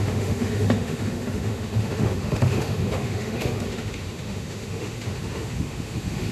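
A domestic cat purring steadily, a low rumble heard close up while its chin and throat are scratched, with a few soft rustling clicks from the fur being rubbed.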